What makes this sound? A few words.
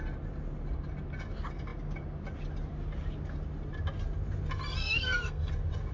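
cat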